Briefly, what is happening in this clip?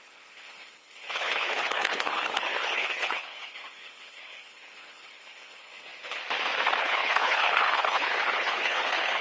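Rushing wind noise in the open cockpit of a biplane in flight, picked up by the microphone as an even hiss with faint crackles.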